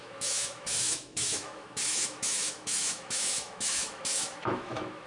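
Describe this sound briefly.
Airless paint spray gun hissing in repeated bursts as the trigger is pulled and released, spraying primer onto cabinet shelving.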